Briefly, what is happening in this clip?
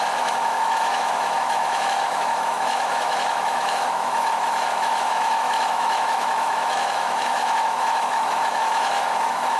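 Vertical milling machine face-milling a metal block: the spindle and cutter run with a steady machining din and a high steady tone.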